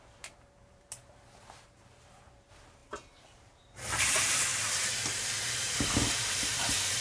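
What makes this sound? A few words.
water tap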